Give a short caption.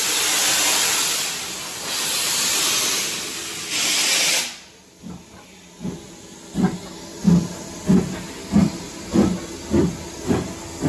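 BR Standard Class 2MT steam locomotive hissing steam at a standstill, with several surges of hiss shortly before it moves.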